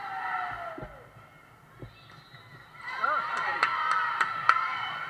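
A volleyball rally in a large gym. A long falling call comes near the start, then overlapping raised voices from about three seconds in, with a quick run of five sharp smacks.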